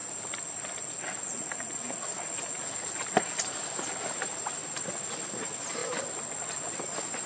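Outdoor ambience: a steady high-pitched insect drone with scattered soft clicks and rustles, two sharper clicks a little over two and a half seconds in.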